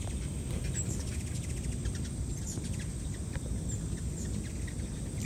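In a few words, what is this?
insects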